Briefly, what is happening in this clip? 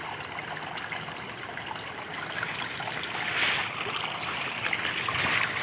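A shallow forest stream runs over leaf litter with a steady trickling rush.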